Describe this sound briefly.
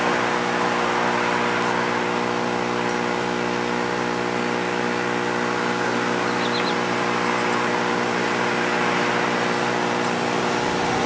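A steady hum with an even hiss over it.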